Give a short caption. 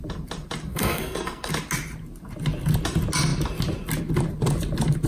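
Needle-nose pliers and small metal and plastic parts of an RC truck's front end clicking and rattling as they are worked, in irregular light clicks.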